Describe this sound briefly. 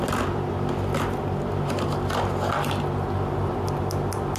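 Small plastic clicks and taps from a pink toy mini washing machine being handled, its clear lid closed and the toy set down.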